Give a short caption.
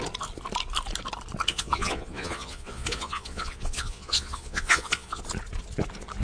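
Bubblegum chewed close to a microphone: a steady run of wet mouth clicks and smacks.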